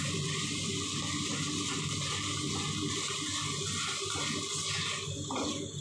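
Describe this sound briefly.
Minced pork, corn and onion sizzling in a frying pan.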